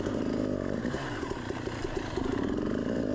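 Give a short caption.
Dirt bike engine revving up and down repeatedly as the throttle is worked, with brief drops in engine speed in between.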